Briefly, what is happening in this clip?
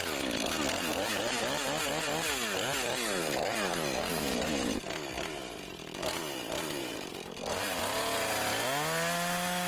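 Chainsaw engine running hard, cutting through wood. Its pitch dips and the level drops briefly several times as the throttle eases off and comes back up.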